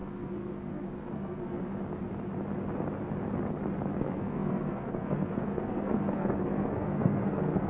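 Steady hum and hiss of an old film soundtrack, with faint crackle.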